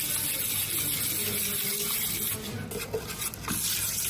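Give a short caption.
A spoon stirring chicken 65 masala powder and water into a wet paste on an enamel plate, a continuous scraping, mixing noise.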